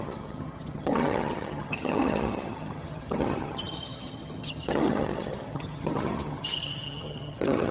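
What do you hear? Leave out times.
Tennis rally on an indoor hard court.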